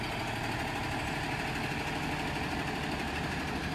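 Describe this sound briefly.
A large motorhome's engine running steadily as it slowly pulls its enclosed trailer into line.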